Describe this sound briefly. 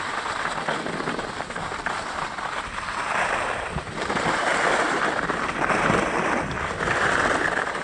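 Skis scraping and hissing over firm groomed snow on a ski run.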